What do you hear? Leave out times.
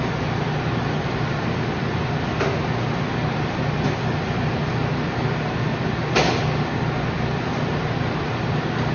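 Steady, loud low hum of commercial bakery kitchen machinery and ventilation, with a few short sharp clatters.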